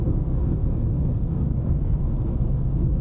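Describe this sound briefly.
Steady low rumble of road and engine noise inside the cabin of a moving Ford Focus 2.0 hatchback.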